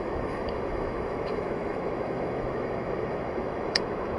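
Steady rushing noise, with one sharp click about four seconds in from a plastic fish lip grip snapping shut on a small bass's jaw.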